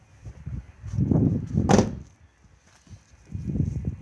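Motorhome driver's door shut with a single sharp thump about two seconds in, after a second of low rumbling on the microphone; another low rumble follows near the end.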